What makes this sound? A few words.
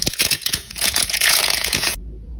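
plastic wrapper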